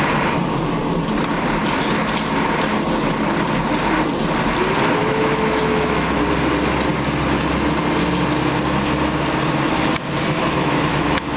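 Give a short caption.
Scania K93CRB single-decker bus heard from inside the passenger saloon while under way.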